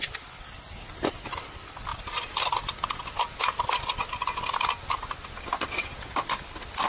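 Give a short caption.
Thin stainless steel plates being handled and fitted into the slots of a 3D-printed plastic housing: irregular metallic clicks, taps and short scrapes with brief pauses.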